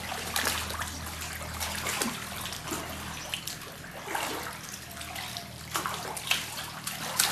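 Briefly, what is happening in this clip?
Shallow pool water trickling and splashing as a crowd of young crocodiles shifts about in it.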